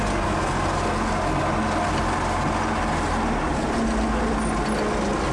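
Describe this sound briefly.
Caterpillar wheel loader's diesel engine running steadily, heard from inside the operator's cab.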